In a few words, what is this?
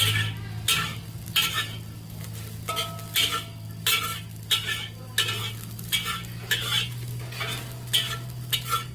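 wok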